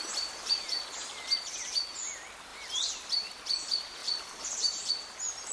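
Several small birds singing in a dawn-chorus mix: a short high note repeated about three times a second, thin higher trills, and a few wavering lower whistles about one to two seconds in, over a steady outdoor hiss.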